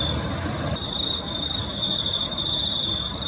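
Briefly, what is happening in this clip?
Crickets chirping in a steady high trill on a night recording.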